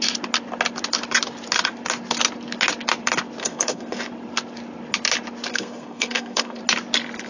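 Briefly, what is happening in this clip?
Plastic and metal blush compacts being set down and shuffled around on a wooden tabletop: a long run of light clicks and clacks.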